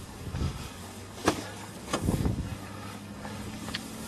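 A few faint clicks and soft thuds as the door of a 2013 Chrysler 300S is unlatched and swung open, with a sharp click about one and a half seconds in. A faint, low, steady hum comes in about halfway through.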